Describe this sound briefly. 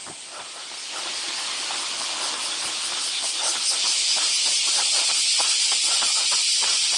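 A loud chorus of cicadas, a dense shrill buzz that shifts in texture.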